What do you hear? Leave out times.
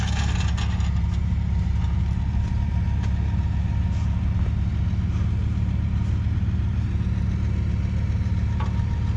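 Pickup truck engine idling steadily.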